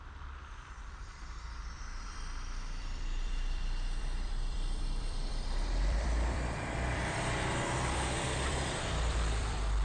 Storgaten/Östra Kyrkogatan, Umeå. Winter tyres.
Winter tyres. At first kidding then the spikes sticking to the road as cars pass by.
Umeå, Sweden, 10 February